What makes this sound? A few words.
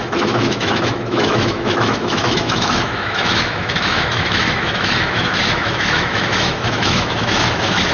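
engine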